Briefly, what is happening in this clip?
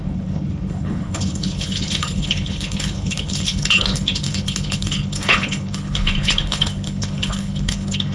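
Scattered faint crackles and clicks over a low steady hum.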